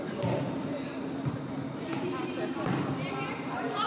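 A volleyball being hit twice, a sharp smack about half a second in and a louder one near the three-second mark, each echoing in the gymnasium, with players' voices underneath.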